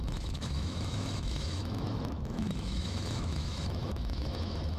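Vintage Dodge M37 military wrecker's engine running steadily as the truck drives over sand trails, with wind buffeting the microphone on the hood.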